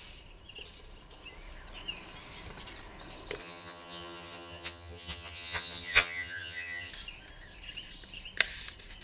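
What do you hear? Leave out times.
Small birds chirping and trilling in the background throughout, with scattered crisp crackles and taps of paper being folded and pressed flat by hand.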